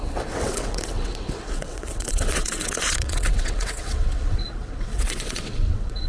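Plastic bag with cat food inside being crinkled in irregular bursts, with sharp clicks, rustled to make a noise that draws a cat's attention. Two short high beeps come in the second half.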